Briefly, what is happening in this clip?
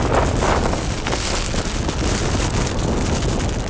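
Strong cyclone wind gusting and buffeting the microphone, a continuous rush of noise with a heavy low rumble.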